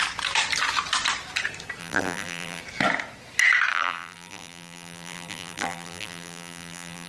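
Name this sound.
egg peeler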